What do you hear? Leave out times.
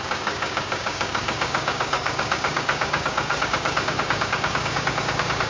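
Diesel tractor engine idling with a rapid, even chugging beat.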